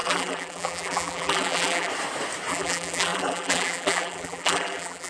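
Torrential wind-driven rain in a storm, loud and coming in gusts, with a dense drumming of hard drops; it cuts off suddenly near the end.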